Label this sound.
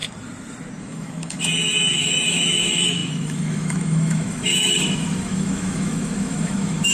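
screw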